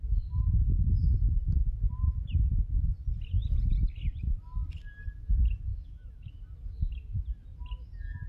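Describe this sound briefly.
Several songbirds chirping and calling over and over, short repeated notes and paired whistles, over a loud, uneven low rumble.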